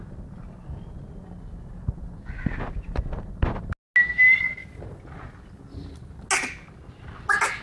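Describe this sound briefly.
Black francolin calling.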